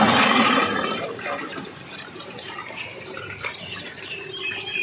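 Water pouring from a plastic bucket into a large steel pot of jaljeera, splashing onto the liquid. Loudest in the first second, then settling to a quieter, steady pour.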